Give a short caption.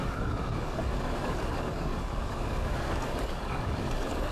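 Motorcycle under way, its engine running steadily beneath heavy wind and riding noise on the rider's microphone.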